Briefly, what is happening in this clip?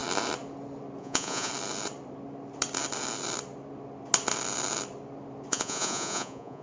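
MIG welder laying a row of short spot welds on steel square tubing.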